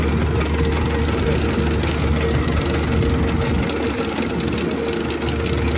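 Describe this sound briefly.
Farm tractor engine running steadily at a constant speed while it pulls an onion-lifting bar through the soil, with a steady low hum and a steady tone above it.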